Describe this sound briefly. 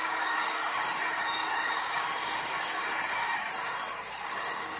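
Homemade CNC router's yellow rotary-tool spindle running at a steady high whine while its bit carves into a wooden board. A fainter tone comes and goes several times over the steady noise.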